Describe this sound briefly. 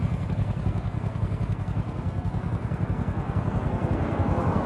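Road traffic: cars and motorcycles passing on an open street, with a steady engine hum and tyre noise.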